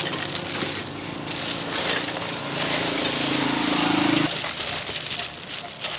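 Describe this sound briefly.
Steady sizzling and crackling of food cooking.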